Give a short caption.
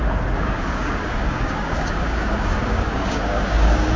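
Wind rumbling on the microphone over street noise.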